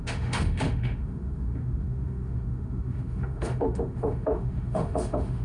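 A door being worked open: a few sharp clicks about half a second in, then a cluster of knocks and latch clicks between about three and a half and five seconds in, over a steady low hum of room tone.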